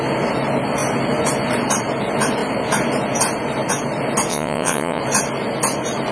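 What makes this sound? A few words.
ticking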